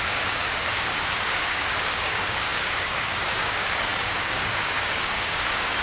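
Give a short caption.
Steady, even outdoor background hiss.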